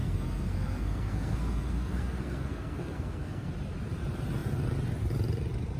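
Steady low rumble of road traffic, heard from a vehicle moving along a city street with motorbikes and trucks.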